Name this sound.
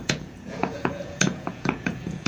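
spoon and bowl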